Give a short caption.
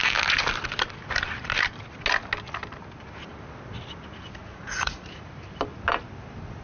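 Clicks, clinks and scrapes of a wrench, router bit and plastic insert rings being handled on a router table's aluminium top while the router bit is changed.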